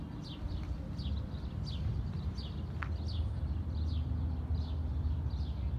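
A songbird outdoors repeating a short, high, downward-slurred note about every three-quarters of a second, over a low steady rumble, with one sharp click about halfway through.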